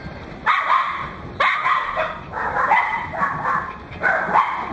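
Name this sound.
dog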